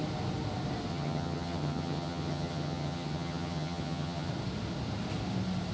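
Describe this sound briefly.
Metro train running along an elevated track, heard from inside the carriage: a steady rumble and rush of running noise.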